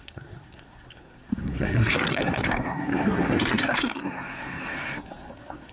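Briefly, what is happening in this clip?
A diver breathing underwater.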